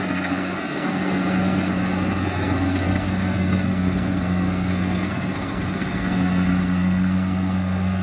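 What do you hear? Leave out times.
Kubota DC-70 Plus rice combine harvester running under load as it cuts and threshes rice: a steady diesel engine and machinery drone.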